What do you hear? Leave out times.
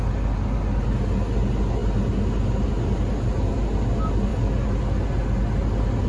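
Steady low rumble of a Kia Sportage 1.6 T-GDI standing with its engine running, heard inside the cabin. Four short faint beeps come from the dashboard as its buttons are pressed.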